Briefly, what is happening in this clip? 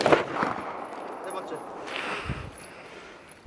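Gunshots fired one at a time at irregular intervals, about ten in all, each sharp crack trailing off in a long echo.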